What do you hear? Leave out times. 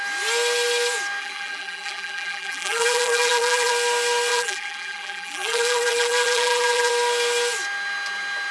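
Light taps and rustles of a sanding mesh pad and small wooden pieces being set down on a workbench.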